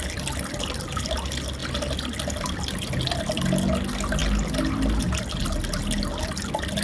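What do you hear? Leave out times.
Aquarium water trickling and bubbling steadily, with fine continuous drips and splashes.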